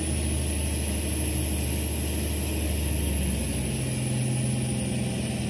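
Kenworth T800 truck's diesel engine running steadily while its tilting lumber deck lowers, the engine note changing about three and a half seconds in.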